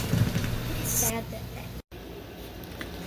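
A man's low voice with some bench handling noise, then an abrupt cut about two seconds in to a faint, steady low hum.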